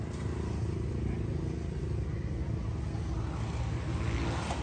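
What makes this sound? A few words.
traffic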